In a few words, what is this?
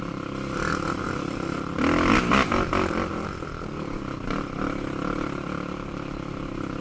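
ATV engine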